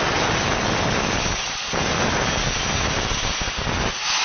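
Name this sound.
angle grinder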